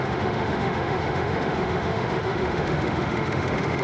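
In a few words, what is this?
engine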